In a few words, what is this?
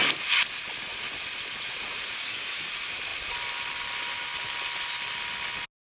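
die grinder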